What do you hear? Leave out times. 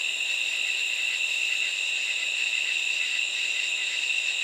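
A chorus of katydids calling at night: a steady, unbroken high-pitched drone.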